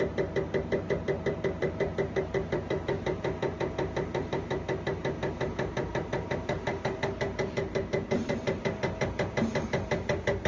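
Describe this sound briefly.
CAT 387-9433 HEUI diesel injector firing on a CAT900 injector test bench.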